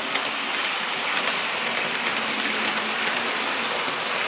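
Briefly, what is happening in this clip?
Hornby OO gauge model trains running around the layout's track.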